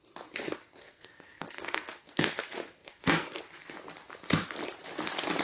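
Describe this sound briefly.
Plastic parcel wrapping crinkling and rustling as it is cut open with scissors and pulled apart by hand, in an irregular run of crackles with a few sharper snaps.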